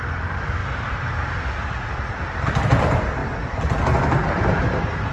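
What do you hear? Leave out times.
Railway station background noise, steady.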